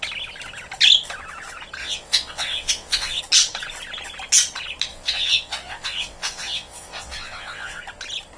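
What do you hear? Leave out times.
Pet budgerigars chirping in their cage.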